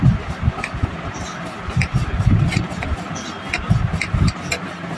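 Soldering iron tip jabbed repeatedly into a brass-wool tip cleaner, making a string of short clicks, several a second and unevenly spaced. Low, muffled thumps and rumble run underneath.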